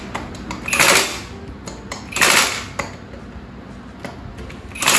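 Power tool running the wheel lug nuts tight on a lawn tractor in three short bursts, the first two about a second and a half apart and the third about two and a half seconds later, with light clicks of the tool and nuts between.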